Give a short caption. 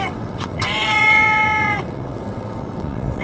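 A cat meowing.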